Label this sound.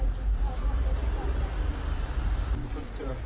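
traffic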